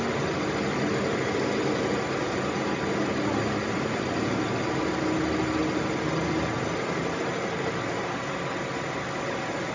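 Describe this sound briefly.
A machine running steadily: an even hum and noise with no breaks or strikes.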